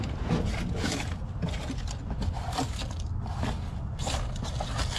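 Scattered small clicks, knocks and scrapes of equipment being handled, over a steady low rumble.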